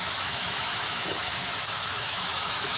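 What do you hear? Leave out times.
Stir-fry of sweet mustard greens (choy sum) and meatball slices sizzling steadily in a metal wok.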